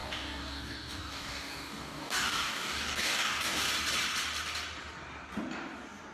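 A loaded barbell with black plates dropped from overhead onto a rubber gym floor: a sharp, loud bang about two seconds in, then a second bang about a second later as it bounces, trailing off in a rattle.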